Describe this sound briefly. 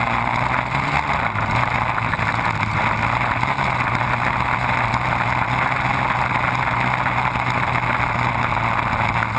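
Race boat running at speed: a steady engine drone under a loud, even rush of water spray and air.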